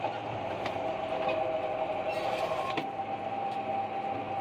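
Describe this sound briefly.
New Holland FX28 self-propelled forage harvester running steadily as it chops corn.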